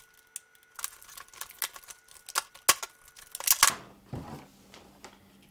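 Clear plastic blister packaging of an adjustable wrench set crackling and snapping as it is pulled open, a quick run of sharp clicks and crinkles over about four seconds, loudest near the end. After that, only faint room tone.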